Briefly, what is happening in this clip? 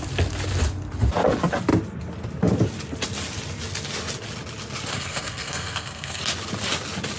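Unboxing a cordless stick vacuum: plastic wrap and cardboard rustling and crinkling as the parts are taken out, with scattered knocks and clicks.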